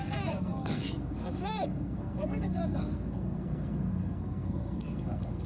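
A steady low motor hum, with voices calling out faintly over it several times.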